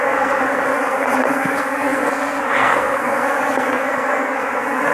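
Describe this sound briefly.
Many honey bees buzzing around an opened hive: a steady, dense hum, with a few sharp clicks.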